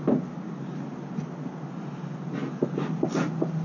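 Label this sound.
bee smoker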